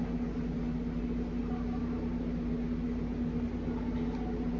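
A steady machine hum: a constant low tone with a few weaker tones over an even hiss, with one short click at the start.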